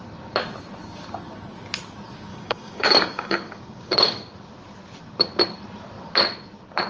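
Glazed ceramic jars and their ceramic lids clinking as they are handled and wiped: about ten sharp clinks, each with a short ring, at irregular intervals.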